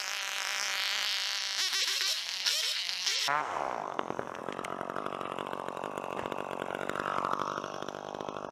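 Echo two-stroke chainsaw running at high revs, then revving up three times in quick succession. It goes into the trunk with its pitch falling as it takes the load, and cuts steadily through the wood until the sound breaks off suddenly near the end.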